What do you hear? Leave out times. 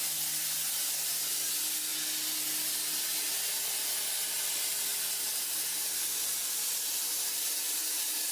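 Hypertherm Powermax 1000 plasma torch cutting half-inch steel plate: a loud, steady hiss of the cutting arc and its air.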